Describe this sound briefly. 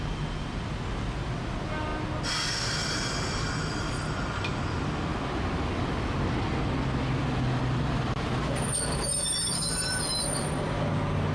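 City street tram and traffic.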